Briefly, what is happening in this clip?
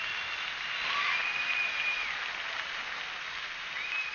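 Concert audience applauding on a 1938 live recording, with high rising-and-falling whistles breaking through the clapping again and again.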